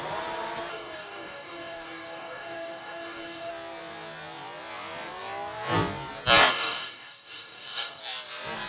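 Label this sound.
mallet impact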